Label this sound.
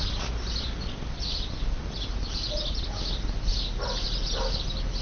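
chirping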